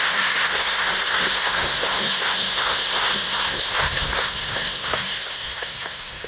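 Water pouring in a steady stream from a plastic jerrycan into a hot cast-iron kazan of fried ribs and meat, splashing onto the meat and sizzling as it hits the hot pot. The pour eases slightly near the end.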